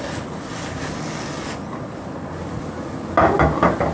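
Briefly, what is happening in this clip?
Julienned vegetables sizzling in a hot nonstick wok over a gas flame as they are stir-fried.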